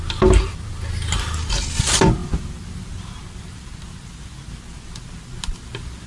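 Handling noise from the filming phone rubbing against cloth, with two sharp knocks, about half a second in and just after two seconds, the second louder. A few faint ticks follow.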